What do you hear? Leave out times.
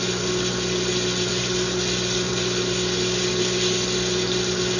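Steady background hiss with a low electrical hum and no distinct sounds: room tone.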